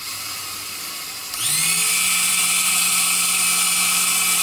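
Small electric servo motor and gear train of an aircraft angle-of-attack indicator running after its input is disconnected: a click, a soft whirr, then about one and a half seconds in a louder steady whine that climbs quickly to pitch and holds. The motor is driven by the indicator's error circuit, which keeps it running for several seconds when the input is out of range.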